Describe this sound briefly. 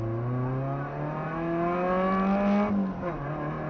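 Škoda 130 rally car's four-cylinder engine heard from inside the cabin: idling at the stage start.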